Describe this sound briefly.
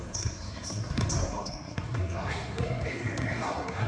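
Youth basketball game in a large gym: the ball bouncing on the hardwood court amid many short knocks, with players and spectators calling out over the sound.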